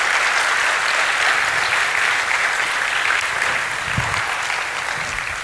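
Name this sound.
applause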